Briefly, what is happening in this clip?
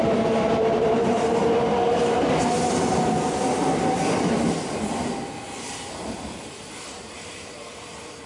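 JR West 681 series electric train pulling away and accelerating, its inverter and traction-motor whine rising steadily in pitch, with wheels clicking over the rail joints.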